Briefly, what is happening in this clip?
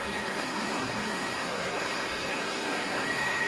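Handheld electric air blower winding down with a falling whine.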